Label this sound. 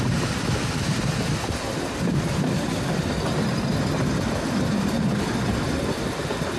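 train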